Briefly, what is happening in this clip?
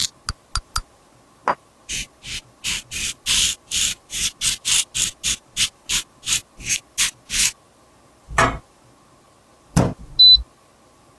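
Metal tweezers clicking and tapping against a metal powder compact and a small glass beaker, in many short, sharp, separate taps.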